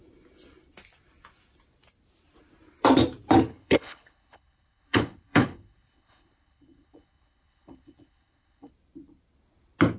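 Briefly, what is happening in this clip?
A wood chisel being struck and driven into a hardwood block.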